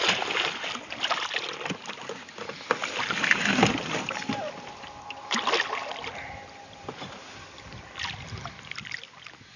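Water splashing and knocking in irregular bursts around an inflatable boat as a hooked wels catfish thrashes alongside, being brought in to be landed by hand. The loudest splashes come about three and a half and five and a half seconds in, and it quietens near the end.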